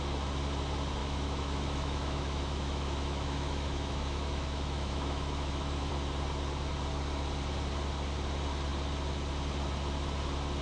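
Cessna 172's piston engine and propeller droning steadily in level flight.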